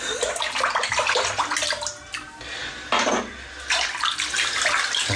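Mühle R41 double-edge safety razor scraping through lather and stubble on a scalp, in a run of quick strokes with short pauses between them.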